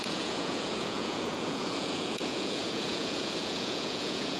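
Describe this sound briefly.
Steady rush of water pouring over and churning below a spillway, with a few short sharp clicks scattered through it.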